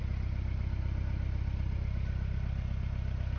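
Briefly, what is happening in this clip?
1976 Mercedes-Benz 240D's four-cylinder diesel engine idling steadily, with a fast, even pulsing.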